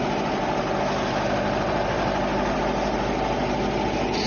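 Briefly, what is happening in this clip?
An engine idling steadily.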